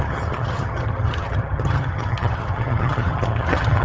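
Hiker's footsteps on a dirt forest trail, with one sharp click near the end.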